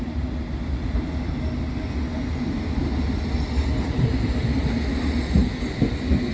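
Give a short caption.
London Underground S Stock electric train running into a platform and braking to a stop. A faint falling whine and rumble as it slows.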